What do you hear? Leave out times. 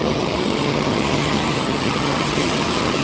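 Loud, steady rush of wind buffeting the microphone over the wash of water.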